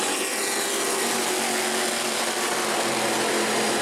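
Engines of a pack of E-Mod modified race cars running hard as the field comes past on a restart, a loud, steady blare of many engines together.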